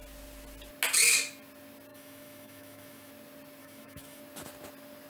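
Hobby servos in an RC lowrider's suspension whirring briefly, about half a second in, as they shift the car's body on its turnbuckles, over a faint steady hum.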